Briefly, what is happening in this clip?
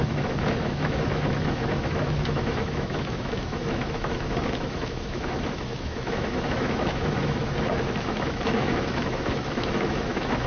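Rain falling steadily against a window: an even hiss dotted with small drop ticks.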